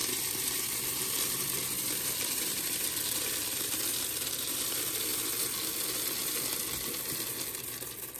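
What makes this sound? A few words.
pouring candy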